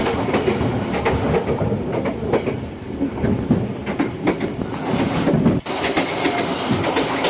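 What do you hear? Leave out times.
Model train, a BB301 locomotive with its wagons, running around the layout: a steady rumble of motor and wheels with rapid clicking over the rail joints.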